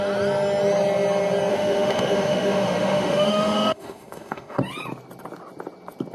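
Stand mixer's electric motor spins up and runs steadily, turning a dough hook through dough in a stainless steel bowl, then cuts off abruptly about three and a half seconds in. A single sharp knock and quiet handling of the dough in the bowl follow.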